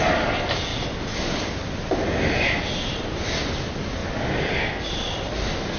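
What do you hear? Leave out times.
A group practising bokken (wooden sword) swings together.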